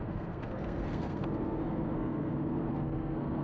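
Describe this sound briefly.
Steady drone of a distant engine, a low hum of several held tones over a rushing outdoor background.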